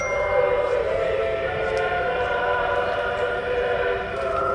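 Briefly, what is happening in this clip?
A voice singing slow, long-held notes.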